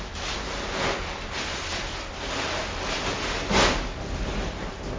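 Rustling and crinkling of a disposable PPE coverall and plastic shoe covers as the coverall is rolled inside out and pulled off the legs. The swishes come in irregular bursts, with the loudest crinkle about three and a half seconds in.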